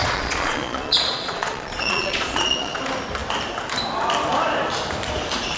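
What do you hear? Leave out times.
Table tennis ball clicking off bats and table during play in a large hall, with short high pings at irregular intervals. Indistinct voices run through it.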